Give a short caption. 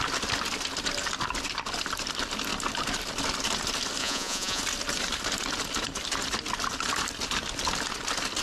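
Mountain bike riding down a rocky, wet stone track: tyres crunching over loose stones and the bike rattling continuously in fine rapid clicks, with a low rumble from the rough ground.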